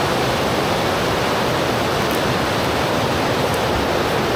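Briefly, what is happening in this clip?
Steady rushing of a river's flowing water, an even hiss with no breaks.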